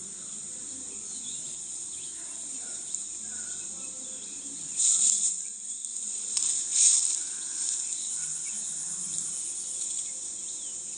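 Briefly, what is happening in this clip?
Insects chirring steadily in a high-pitched, unbroken chorus, swelling louder a few times.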